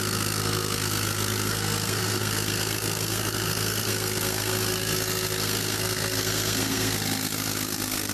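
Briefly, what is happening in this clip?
Mahindra Yuvo 575 4WD tractor's diesel engine running steadily as it pulls a rotary tiller through flooded paddy mud.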